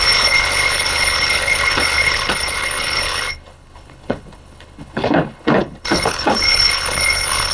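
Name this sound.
alarm clock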